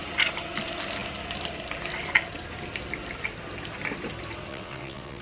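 Chopsticks stirring and lifting spicy instant ramen noodles out of a glass dish of sauce: wet, slippery noodle sounds with scattered small clicks. There is a brief voice-like 'mm' just after the start.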